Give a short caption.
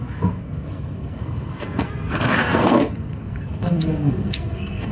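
A Volkswagen alloy road wheel being handled and pulled off a rear hub.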